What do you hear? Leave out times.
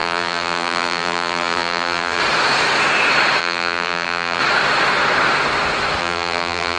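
Jet airliner engines running at idle: a steady rushing noise with a thin high whine.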